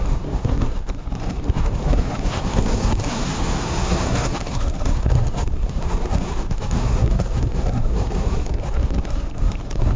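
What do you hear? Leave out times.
Hurricane surf rushing and breaking under strong wind.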